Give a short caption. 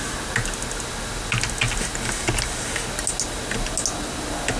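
Computer keyboard and mouse clicking in scattered, irregular single clicks as 3D-modelling shortcuts and menu commands are entered, over a steady low hum.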